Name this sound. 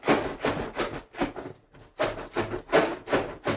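scraping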